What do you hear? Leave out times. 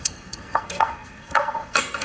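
Steel bolts with flat washers clinking and knocking against a steel tow bar base plate and frame rail as they are pushed through the mounting holes. It comes as a string of separate short clicks and knocks.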